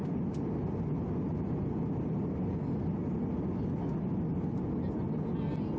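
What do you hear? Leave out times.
Steady airliner cabin noise in flight, the even roar of air and engines, with people talking over it and scattered small clicks and clinks of cups and trays during the meal service.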